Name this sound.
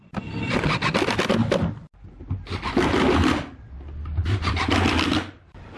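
cordless drill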